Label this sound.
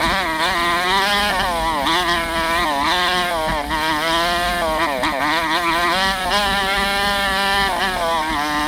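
dirt bike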